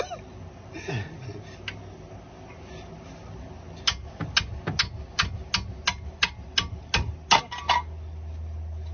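Ratchet wrench extended with a long pipe clicking in an even run, about three clicks a second, as it is worked back and forth on a seized rear coilover bolt. A steady low hum comes in near the end.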